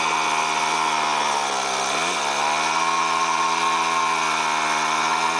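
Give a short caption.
Small two-stroke engines of a WSK motorcycle and a Komar moped revving hard, their rear wheels spinning and digging into loose sand. The revs dip and climb again several times as the wheels bog down and break free.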